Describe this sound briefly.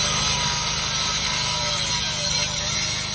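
Corded electric angle grinder cutting into a concrete block, the motor running steadily with the disc grinding through the concrete.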